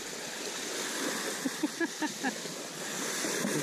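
Small waves washing onto a shingle beach. About two seconds in comes a quick run of five short pitched pulses.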